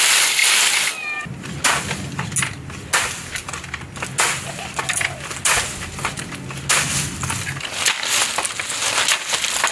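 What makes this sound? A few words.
threshing pole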